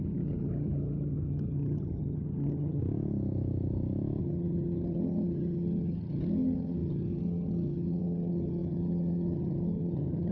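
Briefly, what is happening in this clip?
Sport quad's single-cylinder engine running hard on the trail, its revs rising and falling again and again under throttle and gear changes.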